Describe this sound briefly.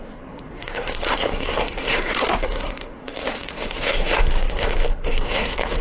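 Plastic wrapping crinkling and cardboard packaging rustling and scraping as boxed accessories are handled and lifted out, in irregular bursts with a few sharp clicks.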